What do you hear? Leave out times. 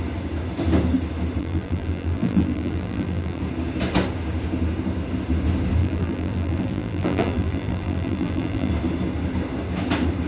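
Passenger train running along the track, heard from its rear end.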